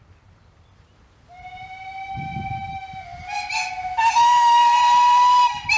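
Whistle of a 15-inch gauge steam locomotive: one long blast that starts about one and a half seconds in, steps up in pitch and grows much louder partway through, then cuts off shortly before the end.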